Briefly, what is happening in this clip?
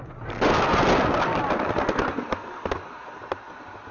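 Road noise heard from inside a moving car.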